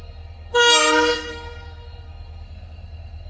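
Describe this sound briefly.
WDP4D diesel-electric locomotive approaching, its EMD two-stroke engine rumbling steadily and growing louder.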